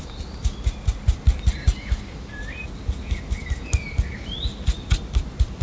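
A paintbrush dabbing and stroking thick acrylic paint onto a primed wooden block, as a quiet run of soft, irregular taps about three to four a second. Faint bird chirps sound in the background.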